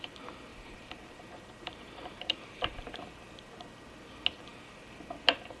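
Scattered light metal clicks and taps as small steel parts of an Atlas 10F lathe apron's half-nut mechanism are handled and fitted by hand, with a few sharper clicks in the middle.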